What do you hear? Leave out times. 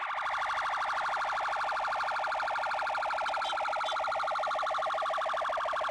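Police vehicle sirens sounding, several loud tones overlapping and slowly shifting in pitch.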